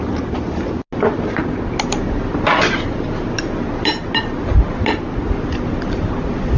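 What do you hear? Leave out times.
Utensils clinking and tapping against a ceramic plate.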